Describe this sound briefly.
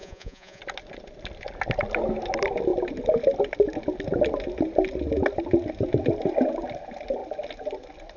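Water heard from just under the surface while snorkelling.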